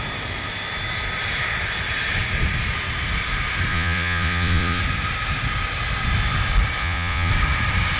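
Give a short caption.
Avro RJ85's four Honeywell LF507 turbofans at taxi power: a steady high jet whine over a low rumble, growing louder as the aircraft taxis closer.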